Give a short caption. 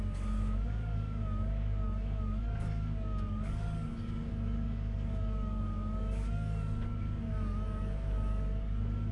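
Volvo EWR150E wheeled excavator at work: its diesel engine runs steadily under load, with a whine that dips and bends slightly in pitch now and then. A few short knocks sound over it.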